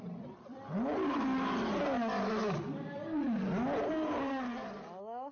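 Male lion roaring: several loud, long roars in a row, each rising and then falling in pitch.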